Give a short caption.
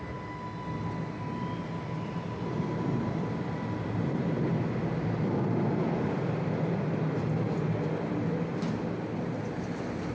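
Station passenger lift running as its car arrives at the landing.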